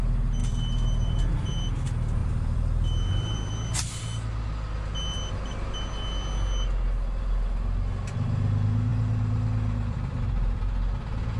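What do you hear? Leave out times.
Rollback tow truck's engine and road noise heard from inside the cab while driving, steady throughout.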